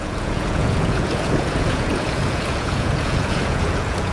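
Creek water rushing over shallow gravel riffles, a steady rush with a low wind rumble on the microphone, fading in over the first second.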